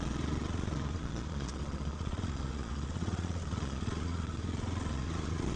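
Motorcycle engine running steadily at low revs as the bike rolls slowly along a rough dirt track, heard from the rider's seat.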